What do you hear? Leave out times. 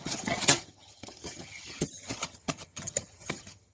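A cardboard shipping box being opened by hand: tearing, scraping cardboard and crinkling crumpled packing paper, in irregular sharp clicks and crackles.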